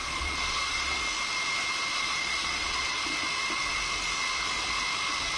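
Steady hiss with a thin, constant high whine and a faint low rumble: the self-noise of an underwater survey camera recording inside its housing.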